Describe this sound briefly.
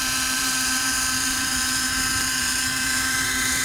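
X-Cell 90 nitro RC helicopter's two-stroke glow engine and rotor spooling up.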